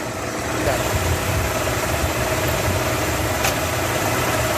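Car engine idling with the air conditioning switched on at maximum, heard from the open engine bay: a steady low rumble with a steady whine above it. The AC is blowing warm instead of cold, which the owner puts down to a low refrigerant charge.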